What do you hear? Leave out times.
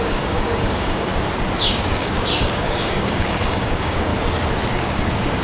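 A dragonfly's wings buzz faintly in four short, rapid bursts as it flies close past. Under them are repeated short chirps, like small birds.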